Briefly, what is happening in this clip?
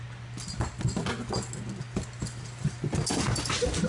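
Short whimpering animal cries among scattered clicks over a low hum.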